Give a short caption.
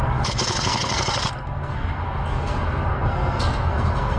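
Airsoft gun firing on full auto in four bursts of rapid, evenly spaced shots.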